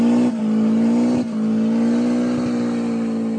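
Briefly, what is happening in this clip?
Hemi-swapped early-1970s Toyota Corolla doing a burnout.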